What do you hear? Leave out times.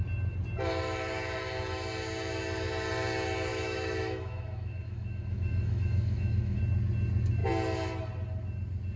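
Canadian Pacific GE ES44AC locomotive's air horn sounding a long blast, a short blast and a long blast for the grade crossing.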